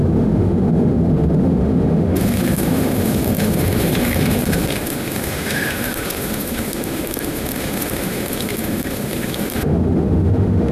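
River water trickling and lapping over wet pebbles and shingle at the water's edge, heard close up as a dense fizz of small crackling clicks. It starts abruptly about two seconds in and cuts off near the end. A low, steady rumble lies underneath throughout.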